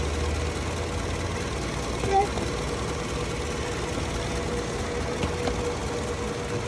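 2005 Toyota Camry's 2.4-litre four-cylinder engine idling steadily with its newly fitted alternator charging, a steady tone running over the low rumble of the idle. A short squeak about two and a half seconds in and a sharp click near the end.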